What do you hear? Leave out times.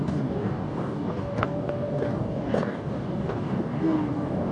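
Footsteps on a dirt and gravel path.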